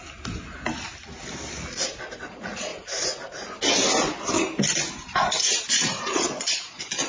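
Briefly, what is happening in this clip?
Noodles being slurped in from chopsticks.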